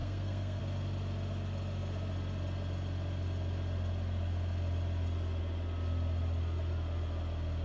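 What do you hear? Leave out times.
Exhaust of a 2019 Mercedes-AMG CLS 53's turbocharged inline-six idling fast just after a cold start.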